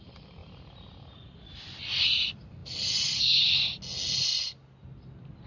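Young opossums hissing: three hisses, the first about one and a half seconds in and the middle one the longest. The hissing is the angry opossum's defensive threat display.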